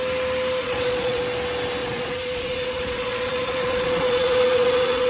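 Vacuum cleaner running steadily with its crevice tool drawn along the edge of newly laid carpet: a constant motor whine over the rush of air.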